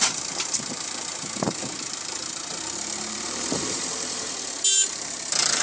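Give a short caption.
Diesel engines of a JCB 3DX backhoe loader and a Mahindra 575 tractor running, with scattered knocks.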